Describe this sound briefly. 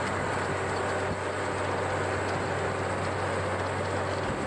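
Self-propelled sugar beet harvester running while lifting beet, a steady loud machine drone with a held whining tone.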